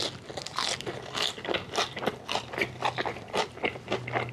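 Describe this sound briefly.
Close-miked chewing of french fries dipped in gravy: a dense run of crunches and chewing sounds, thinning briefly a few times.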